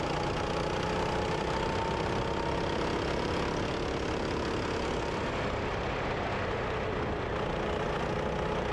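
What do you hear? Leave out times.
Go-kart engine running continuously.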